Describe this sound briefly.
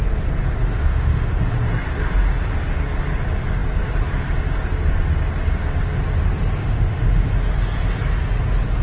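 Steady in-cabin driving rumble of a 1970 Buick Estate Wagon at highway speed: its 455 V8 and tyres on the road, deepest in the low end.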